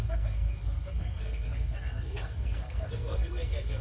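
Steady low rumble of a moving passenger train heard from inside a sleeper coach, with several passengers' voices talking in the background.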